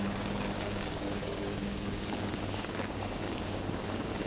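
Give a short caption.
Military helicopters in flight, their turbine engines and rotors running steadily. In the first part the pitch sweeps up and down as an aircraft passes.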